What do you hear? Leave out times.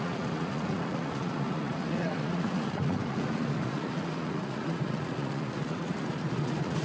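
Road and engine noise inside a moving car's cabin.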